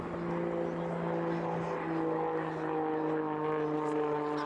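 Pitts Special aerobatic biplane in flight: its piston engine and propeller drone, the pitch sinking slowly and then dropping a little further near the end.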